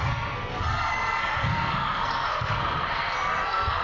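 Echoing gym sound during a volleyball rally: a hubbub of voices over low thuds that repeat about once a second.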